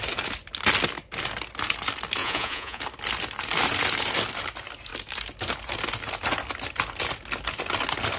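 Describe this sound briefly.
Clear plastic bags of toy parts crinkling and rustling as they are handled, with clicks and knocks of hard plastic pieces.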